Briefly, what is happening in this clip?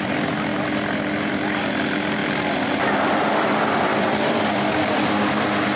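Side-by-side UTV engines running hard as the machines drive through a flooded mud pit, with water spray hissing over the engine drone.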